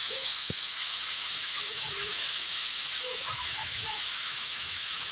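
Heavy rain falling steadily on a flat concrete rooftop, an even hiss of rain. A single sharp tick about half a second in.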